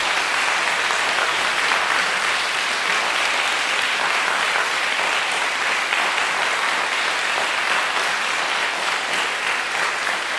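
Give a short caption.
Audience applauding steadily.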